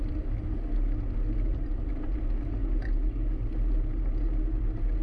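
Wind rumbling on the microphone of a camera riding along on a moving bicycle, a steady loud low rumble with a constant hum underneath.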